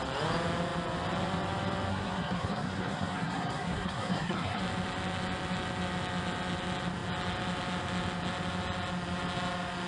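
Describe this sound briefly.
Hubsan quadcopter's motors and propellers whining, heard through its own onboard camera.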